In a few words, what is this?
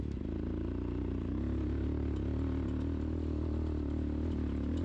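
motorcycle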